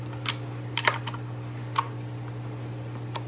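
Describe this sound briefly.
Half a dozen light, scattered clicks and taps of a T-handle hex wrench on the hex-head screws and plastic circuit-board cover of an Ion Alpha ice auger as the screws are backed out, over a steady low hum.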